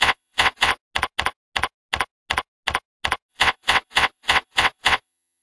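Computer keyboard typing: about sixteen separate keystrokes at roughly three a second, each a short double click of key press and release, stopping shortly before the end.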